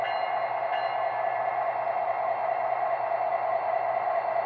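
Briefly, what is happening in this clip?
Sound decoder in an O scale brass SD70 model locomotive playing diesel sounds through its small speaker as the model runs.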